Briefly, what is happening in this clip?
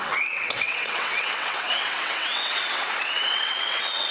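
Audience applauding, with high whistles over it: a few short rising ones.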